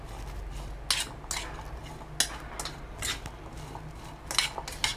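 A spoon clinks against a white ceramic bowl as sliced cucumber is tossed with salt. The clicks are sharp and come one at a time, about once a second.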